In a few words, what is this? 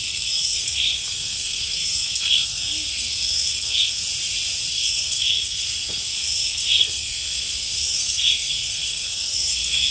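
insects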